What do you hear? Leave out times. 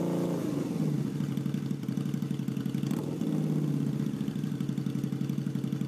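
Harley-Davidson V-Rod's liquid-cooled V-twin running through a Mark Daynes custom exhaust, revved while parked.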